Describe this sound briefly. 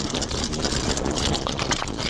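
Downhill mountain bike clattering over loose rocky scree: tyres crunching on stones and the bike rattling with constant small jolts, with wind buffeting the microphone.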